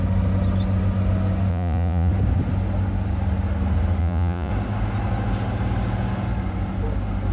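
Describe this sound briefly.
Heavy earthmoving machine's diesel engine running steadily: an even, low drone that holds its pitch with only slight rises and falls.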